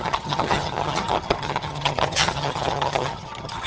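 Hard shells of Dungeness crabs clattering and knocking as they are picked up off the deck and dropped into a plastic bin: many sharp clicks and knocks. A steady low rumble runs under them.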